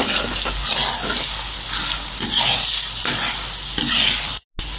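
Browned chopped onions and ginger-garlic paste sizzling in hot oil in a kadhai while a metal spoon stirs them, with a couple of sharp knocks of the spoon against the pan. The sound cuts out for a moment near the end.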